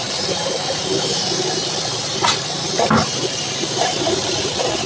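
A sharp knock about three seconds in, with a lighter click just before it and another near the end, over a faint steady hiss. These are handling knocks during hand grooming of a dog.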